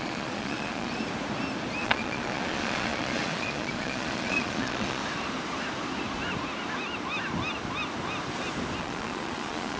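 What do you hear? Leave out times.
Ocean surf breaking steadily on rocky sea stacks, with gulls calling in long runs of quick, repeated high notes over it for much of the time.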